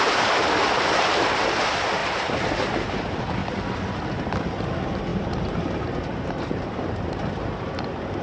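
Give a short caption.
Off-road vehicle driving a rough dirt track with a low engine rumble.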